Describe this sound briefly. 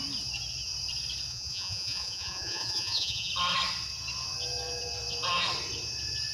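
Insects chirring in a steady high-pitched drone, with scattered short chirps and calls and a few sharp clicks over it.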